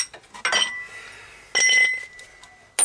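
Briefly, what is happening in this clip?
Socket ratchet clicking in quick runs as the bolt of a van's rear bump stop is undone. Several ringing metal clinks follow.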